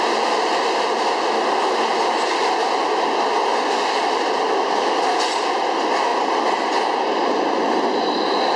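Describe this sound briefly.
R143 subway train pulling out of the station. A steady hum while it stands.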